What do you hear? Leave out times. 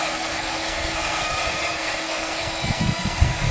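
Small motor of a scratchbuilt G-scale rotary snowplow spinning its 5-inch metal blade at high speed, a steady drill-like whine, as snow is fed into it by hand and thrown out.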